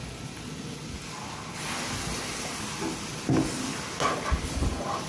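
Water added to a hot pan of bitter gourd curry, with a steady sizzling hiss that grows louder about two seconds in. A steel spoon stirs the curry and clinks twice against the metal pan.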